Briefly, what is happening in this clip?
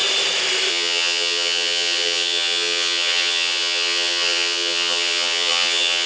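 Paula Deen Family Collection electric stand mixer running steadily at one speed, its beaters churning mashed sweet potatoes with added sticks of butter for pie filling. A constant motor hum with one steady tone under it.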